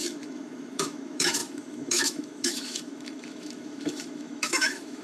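A utensil clinking and scraping against a frying pan about six times at irregular intervals as cream and mascarpone sauce is stirred, over a steady low hum.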